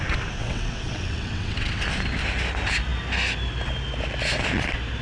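Passenger boat under way: its engine runs with a steady low drone under the rush of water along the hull and wind on the microphone. There are short bursts of splashing spray about two seconds in, again a little later, and near the end.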